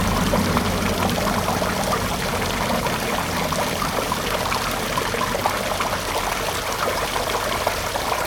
In the next breeding pond, Traffic Sound, Hot weather
Zoom H2n MS+XY